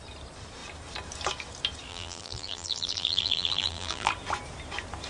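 Water splashing and dripping in a metal basin, with scattered light splashes and drips. About two and a half seconds in, a bird gives a rapid trill of short high notes for just over a second, starting high and settling slightly lower.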